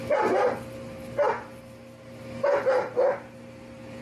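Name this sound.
dog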